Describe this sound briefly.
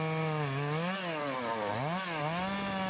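Stihl two-stroke chainsaw running at high revs while sawing through a log.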